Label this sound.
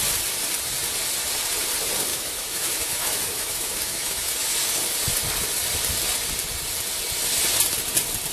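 firework fountain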